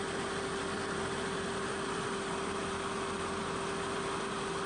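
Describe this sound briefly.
Wood lathe running steadily with a constant hum. Three short clicks.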